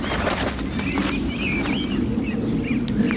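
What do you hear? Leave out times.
Dry spruce branches rustling and twigs snapping with sharp, scattered cracks as someone forces a way through dense conifer undergrowth. Small birds chirp in short calls throughout, over a low steady rush.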